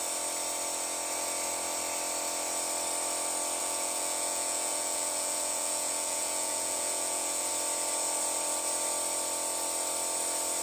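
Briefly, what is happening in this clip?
Toyota Yaris engine running at a steady speed during an engine flush: a constant mechanical drone with a high whine on top that does not change.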